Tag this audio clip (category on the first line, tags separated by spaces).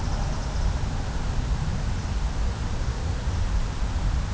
Soundscapes > Nature
nature meadow phenological-recording natural-soundscape raspberry-pi soundscape alice-holt-forest field-recording